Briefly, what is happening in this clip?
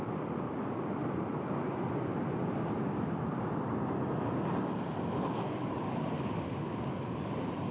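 Steady rush of wind and breaking surf, with wind buffeting the microphone.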